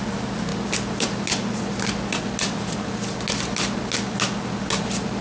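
Tarot cards being shuffled by hand: about a dozen sharp card clicks and snaps at irregular spacing.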